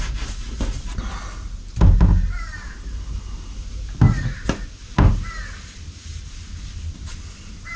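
Three sharp knocks as a solid cherry paddle and a plastic oil bottle are handled on a cardboard-covered workbench while oil is wiped into the wood with a cloth: one about one and a half seconds in, then two close together around the middle. A few short, high calls sound faintly in the background.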